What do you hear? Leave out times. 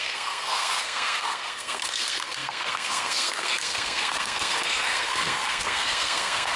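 Ice hockey skate blades carving and scraping across the ice, with scattered sharp clicks and knocks of sticks and puck.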